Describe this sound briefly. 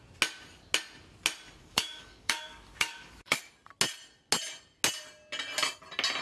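Hand hammer striking a steel axe head, cut from a tractor plough disc, on an anvil.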